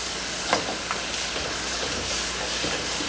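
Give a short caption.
Carrot and sweet potato cubes deep-frying in hot oil in an electric deep fryer's wire basket: a steady sizzle.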